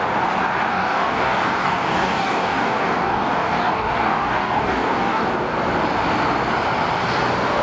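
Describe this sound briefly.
Steady dual-carriageway traffic noise: lorries and cars passing with a continuous hiss of tyres and diesel engine sound.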